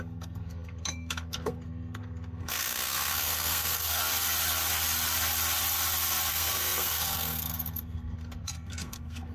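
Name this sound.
power tool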